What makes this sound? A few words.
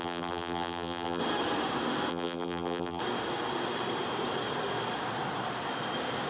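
traffic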